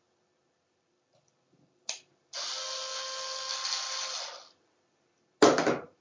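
A small power screwdriver whirs steadily for about two seconds, backing out bolts. Near the end comes a single loud clunk, a part or tool being set down on the bench.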